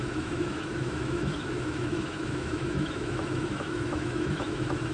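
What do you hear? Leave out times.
Voron V2.4 3D printer running a fast print: a steady fan noise with the stepper motors humming and small ticks as the toolhead moves.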